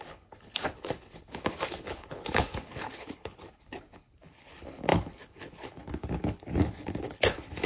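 Cardboard and plastic packaging of a Pokémon TCG Shining Fates collector box being opened and handled: tearing and crinkling, with irregular clicks and knocks, the loudest a little after halfway and near the end.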